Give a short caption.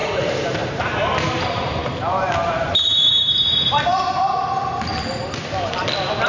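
A basketball bouncing on a wooden sports-hall floor during a game, mixed with players' voices and calls echoing in the large hall.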